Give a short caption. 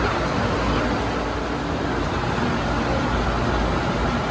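Steady low rumble with a faint hum running under it, even throughout with no single event standing out: the background noise of the shop.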